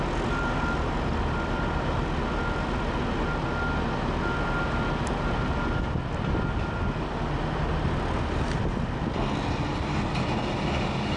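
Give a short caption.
Volvo wheel loader's diesel engine running steadily under load.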